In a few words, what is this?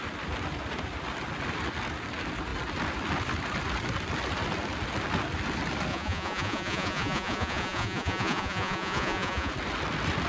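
motorcycle wind noise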